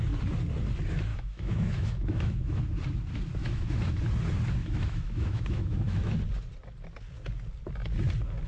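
MS Energy X10 electric scooter riding over a leaf-covered dirt trail: wind rumble on the microphone, with the tyres crackling through dry leaves and the scooter rattling over bumps. It eases off briefly about two-thirds through.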